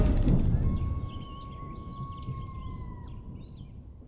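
The low tail of a logo sting's impact fades out over the first second, giving way to outdoor nature ambience. In that ambience, birds chirp and one long, steady high tone holds for about two seconds before dipping slightly and stopping.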